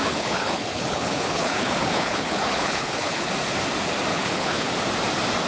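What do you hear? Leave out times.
Ocean surf breaking and washing up a sandy beach: a steady, even rushing.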